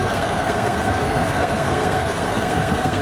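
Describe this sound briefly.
Tractor engine running with a PTO-driven muck spreader working, flinging manure.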